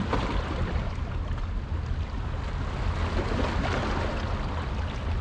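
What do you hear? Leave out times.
Steady sea-and-wind ambience with a deep low rumble.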